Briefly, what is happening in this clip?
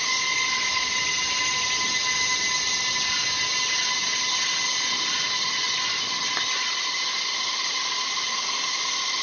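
A steady high-pitched droning hiss with several constant whining tones.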